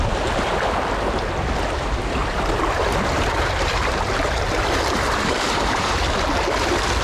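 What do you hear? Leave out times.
Sea waves washing and splashing, with wind rumbling on the microphone.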